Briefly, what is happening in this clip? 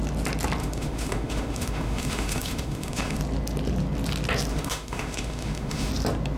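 Irregular clicks and clatter of AA batteries being handled and pushed into the plastic battery compartment of a lamp base, over a steady low hum.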